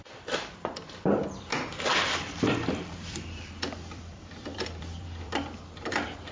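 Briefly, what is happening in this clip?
Irregular metallic clicks and clatter of a motorcycle's rear brake pedal being pumped and the hydraulic rear brake caliper being handled, working the piston out of the caliper.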